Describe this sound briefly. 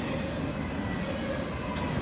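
Double-stack intermodal freight train passing close by: a steady rumble and clatter of steel wheels on the rails as the loaded container cars roll past, with thin wheel squeals coming and going.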